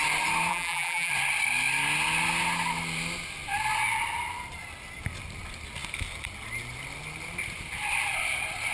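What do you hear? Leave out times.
Drift car's engine revving up and falling back again and again.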